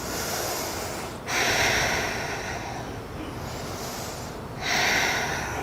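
A person breathing slowly and audibly: three soft, airy breaths with short pauses between them, the middle one the longest.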